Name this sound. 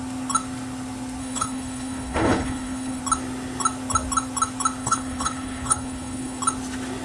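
camcorder beep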